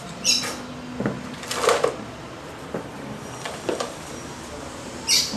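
Potting soil scooped from a pile on a tiled floor and dropped into a plastic pot: several short scrapes and rustling spills.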